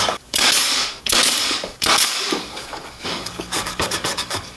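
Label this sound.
nail gun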